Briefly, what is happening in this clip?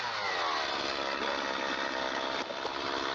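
Gasoline chainsaw running at high revs while cutting through a log, its pitch wavering and slowly climbing.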